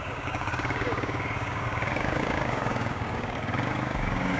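Bajaj Dominar's single-cylinder engine running at low speed as the motorcycle is ridden slowly, a steady engine note growing slightly louder.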